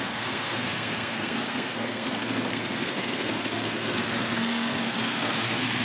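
Model trains running on the layout's three-rail track: a steady rolling rattle of wheels on rail that grows a little louder as the locomotives approach, with a steady motor hum coming in about two-thirds of the way through.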